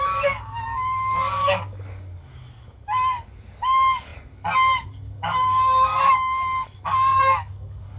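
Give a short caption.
Several domestic geese honking over and over. Their loud pitched calls come in quick runs of several honks, with short pauses between the runs.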